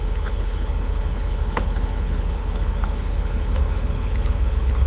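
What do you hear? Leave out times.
Steady low background hum with faint steady tones, and a few light clicks and taps from clear acrylic parts with metal fittings being handled on a table.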